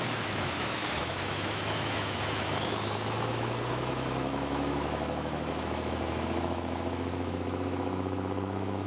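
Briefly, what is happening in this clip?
Vehicle engine running steadily while driving along a flooded road.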